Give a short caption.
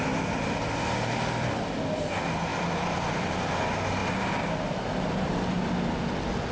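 Heavy fire engine's diesel engine running as the truck drives off.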